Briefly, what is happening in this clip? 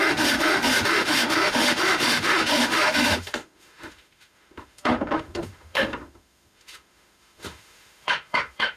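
Hand saw cutting a thin white board laid on a wooden stump: two long bouts of quick back-and-forth strokes with a short pause between them. A few separate knocks and handling sounds come before and after the cutting.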